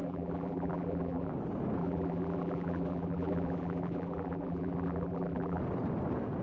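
Wind buffeting the microphone: a loud, steady rush of noise with no breaks.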